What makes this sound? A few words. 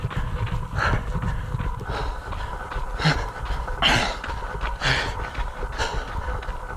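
breathing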